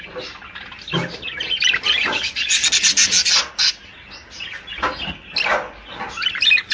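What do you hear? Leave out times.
Budgerigars chattering and warbling in a continuous stream of chirps, with louder stretches of fast twittering several times.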